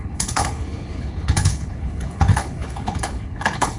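Handheld chiropractic adjusting instrument tapping against the upper back and neck in short clusters of rapid clicks, four bursts a second or so apart.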